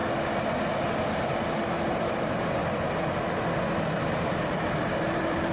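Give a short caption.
Volvo FM truck's diesel engine labouring under a heavy lowboy load of about 34 tonnes, growing louder as it approaches and passes.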